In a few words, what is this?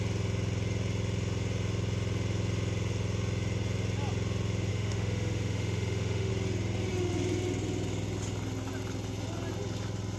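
engine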